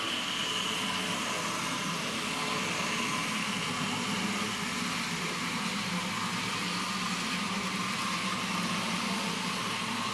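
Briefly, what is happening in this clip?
Model passenger train running on the layout's track.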